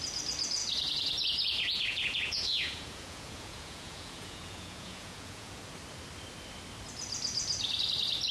Приокский р-н, Нижний Новгород, Нижегородская обл., Россия - sol 1
Nizhegorodskaya oblast', Russia, 4 June 2016